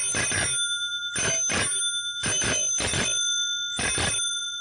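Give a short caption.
Chrome dome bicycle bell on a handlebar, rung over and over with its thumb lever.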